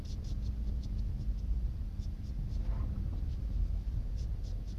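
Paintbrush bristles stroking paint onto a steel wrench handle: a run of soft, quick scratchy brushing ticks over a steady low rumble.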